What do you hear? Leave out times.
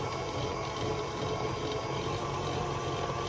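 KitchenAid stand mixer running steadily at speed, its wire whisk beating heavy cream at the thick whipped-cream stage, on the way to turning into butter.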